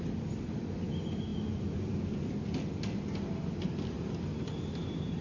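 Mercedes-Benz OH1526 coach's diesel engine running with a steady low rumble as the bus drives slowly past.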